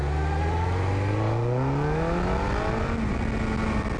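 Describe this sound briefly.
Sport motorcycle engine under the rider, holding steady revs.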